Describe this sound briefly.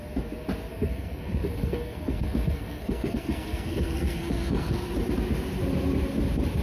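Meitetsu 6000 series electric train standing at the platform with its equipment running.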